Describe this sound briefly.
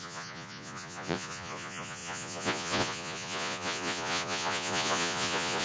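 Felt-tip marker scribbling rapidly back and forth on paper to colour in an area, in runs of quick strokes with brief pauses. A faint steady hum sits underneath.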